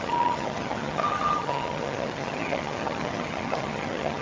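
Steady rain hiss with scattered light taps and a few brief high tones.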